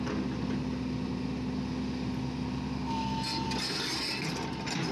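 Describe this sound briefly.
Crawler excavator's diesel engine running steadily, with frequent metallic clanks and rattles.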